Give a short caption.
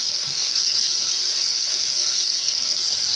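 Chicken livers sizzling in hot butter and oil in a frying pan as they brown: a steady high hiss with a few faint pops.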